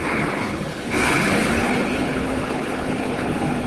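Netbook's cooling fan kicking in about a second in and then running as a faint, steady whir with a low hum, spun up by the load of booting Windows.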